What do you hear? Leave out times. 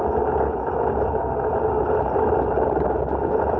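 Side-by-side UTV's engine and drivetrain running steadily under way on a dirt trail, the pitch rising and falling gently with the throttle.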